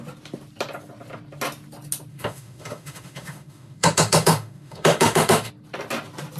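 Two quick runs of sharp taps, about five in each, with lighter clicks scattered around them, over a steady low hum.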